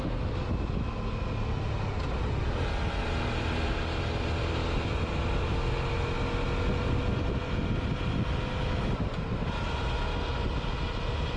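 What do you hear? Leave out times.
Suzuki V-Strom 650 XT motorcycle's V-twin engine running under way, its pitch slowly rising and falling with road speed, beneath a loud, steady rush of wind and road noise.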